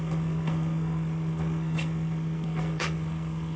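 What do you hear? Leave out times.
Small metal hand-planer parts (screws, a blade clamp plate and the blade) clicking and tapping down onto a wooden tabletop while a screwdriver works the blade-assembly screws loose. The clicks are sharp and scattered.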